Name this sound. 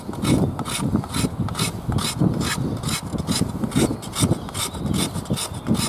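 shovel scraping wood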